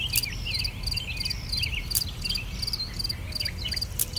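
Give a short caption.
Woodland birdsong: several birds chirping and singing in short rising and falling notes, with a high, rapidly repeated call running through it over a steady low rumble.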